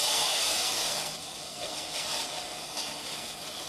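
Flour-coated zander fillets frying in hot vegetable oil in a frying pan, a steady sizzle that dies down after about a second as the pieces are lifted out. Later there are a couple of light knocks from the spatula against the pan.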